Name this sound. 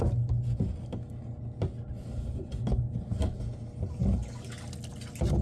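water pouring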